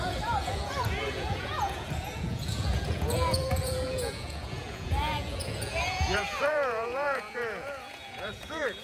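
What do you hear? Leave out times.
A basketball bouncing on a hardwood gym floor during a game, with the voices of players and spectators calling out across the court.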